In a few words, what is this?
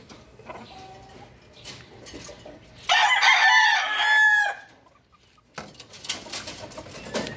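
rooster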